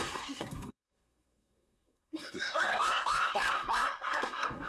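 A loud noisy burst that cuts off suddenly about a second in, then after a short silence a person laughing hard in a run of short, rising bursts, with a few sharp smacks near the end.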